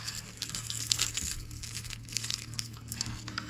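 Bow-mounted electric trolling motor humming steadily, under scattered crackling and rustling of handling close to the microphone.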